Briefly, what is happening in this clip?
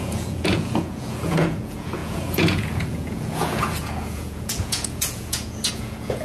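Scattered light knocks and clicks.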